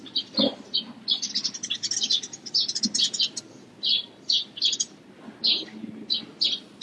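Morning chorus of many small birds chirping: short high notes in quick clusters, with a soft knock about half a second in.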